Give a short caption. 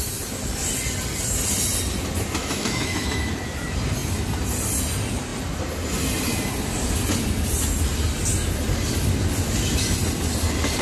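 CN double-stack intermodal freight train rolling past: a steady rumble of wheels on rail with some clatter over the rail joints, and a high wheel squeal that comes and goes.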